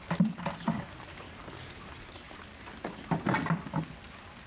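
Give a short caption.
Irregular sharp knocks and slaps as fish are picked out of a cast net on bamboo slats.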